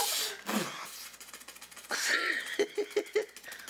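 Young men's breathy laughter: a hissing exhale, a short falling vocal sound, then a quick run of about four laugh pulses near the end.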